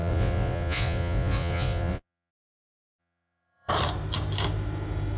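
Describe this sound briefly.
Hands mixing and kneading flour and water into dough in a ceramic bowl, with several sharp knocks and clinks against the bowl.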